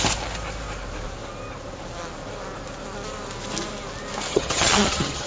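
A flying insect buzzing faintly, with a click and a short burst of rustling noise about four and a half seconds in.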